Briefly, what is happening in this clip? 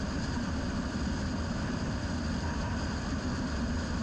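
Racing riverboat's outboard motor running steadily at speed, a constant engine drone under a dense rushing noise, heard from a helmet-mounted microphone.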